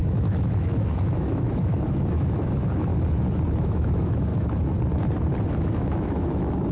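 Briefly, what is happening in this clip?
Steady, loud rushing of the Dubai Fountain's water jets and falling spray, heavy and low, mixed with wind buffeting the microphone.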